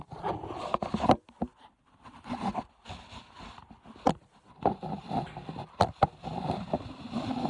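Phone microphone handling noise: irregular scraping and rubbing with many sharp knocks as the phone is moved about in the hand.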